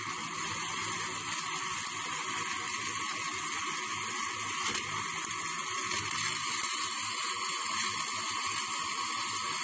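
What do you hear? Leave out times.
Electric mixer grinder running steadily, its jar grinding roasted chickpeas and almonds into powder. It starts abruptly and holds one even whir.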